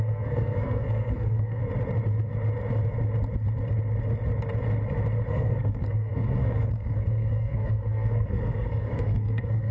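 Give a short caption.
Steady, loud road and wind noise picked up by a handlebar-mounted GoPro Hero 2 as the bicycle rolls along wet pavement, heard as a constant low hum muffled by the camera's waterproof housing.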